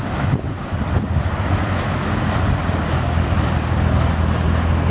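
Sternwheel paddle steamer passing: a steady low engine drone, which settles into an even hum about halfway through, over a rushing hiss of water churned by the stern paddle wheel.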